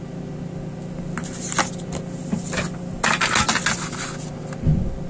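CD jewel case and paper booklet being handled: rustling and scattered sharp plastic clicks, with the loudest cluster of clicks about three seconds in and a dull thump near the end.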